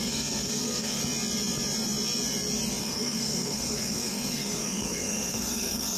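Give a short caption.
Laser engraving machine running while it burns a design into rawhide leather: a steady hiss of its fans and moving air.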